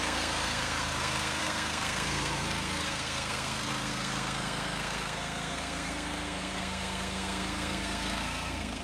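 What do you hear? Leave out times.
Engine of a ride-on four-wheel mini power weeder running steadily under load while its rotary tines till loose soil.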